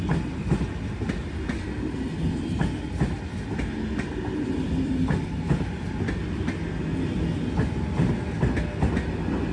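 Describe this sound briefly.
A train passing close by on the track.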